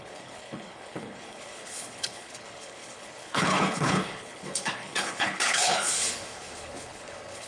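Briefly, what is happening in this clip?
Hand tools and metal parts clicking and clinking while bolts on the supercharger mounting bracket are worked with a wrench.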